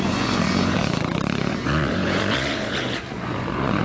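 Motocross dirt bike engines revving, their pitch swinging up and down repeatedly with the throttle.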